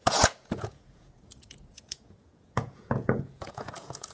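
Cardboard trading-card blaster box being handled on a table: a sharp knock and scrape about half a second in, a few light taps, then a cluster of knocks and rustles of cardboard under the fingers near the end.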